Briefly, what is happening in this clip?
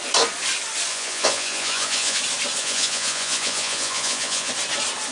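Noodles sizzling in a wok over a high gas flame, with a metal ladle scraping and striking the wok in sharp, irregular clacks as they are stir-fried.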